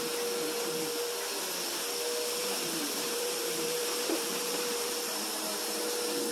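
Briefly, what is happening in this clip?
Bissell PowerForce bagless upright vacuum cleaner running steadily with a constant motor whine over a rushing hiss. Its head is pushed over a low-pile rug, sucking up fine powdery dirt.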